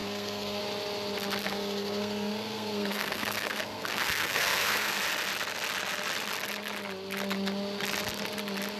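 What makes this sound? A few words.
vacuum cleaner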